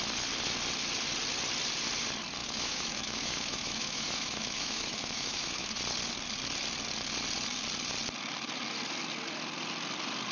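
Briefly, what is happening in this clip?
Multi-engine modified pulling tractor at full throttle making a pull.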